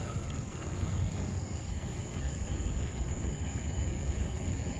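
Steady low rumble of a small boat under way through the water, with a thin, steady, high insect buzz over it.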